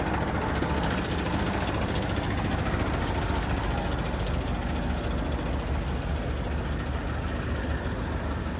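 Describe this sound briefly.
PAZ-320402-04 bus engine idling at a stop with a steady low rumble.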